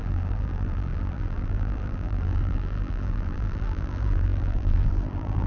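Street traffic: a motor vehicle running close by, heard as a steady low rumble.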